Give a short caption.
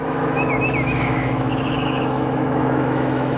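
Steady low hum of a vehicle engine running, the loudest sound, with a northern mockingbird calling over it in short chirps, a brief trill and a run of repeated notes.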